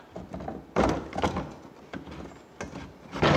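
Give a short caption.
Knocks, clunks and scraping as a Tanaka 27cc two-stroke drill engine, just unbolted, is handled and worked loose from its drill frame.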